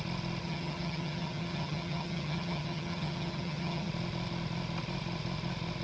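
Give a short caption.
Motorcycle engine running steadily at low revs as the bike rolls to a stop.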